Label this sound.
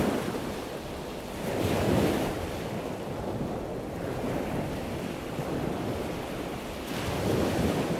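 ocean surf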